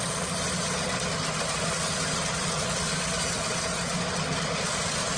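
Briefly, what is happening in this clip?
Large sawmill band saw running and ripping a wooden beam lengthwise: a steady machine drone with a hiss from the blade in the wood.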